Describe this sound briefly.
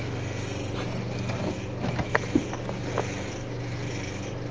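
Scattered clicks and knocks of wires and tools being handled in a metal breaker panel, over a steady low hum.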